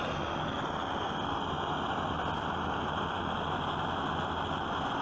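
Vintage brass gasoline blowtorch burning with a steady, even rushing noise from its pressurized flame, running smoothly once warmed up.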